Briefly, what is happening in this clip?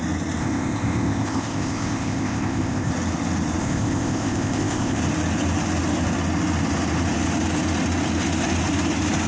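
FMWorld tracked rice combine harvester running under load as it cuts through the paddy, a steady engine drone with broad machinery clatter. It grows louder as the machine comes close.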